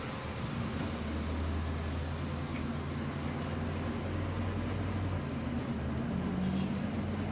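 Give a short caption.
Scania DC09 five-cylinder inline diesel engine of a rear-engined city bus, heard from inside the cabin, running under load as the bus drives.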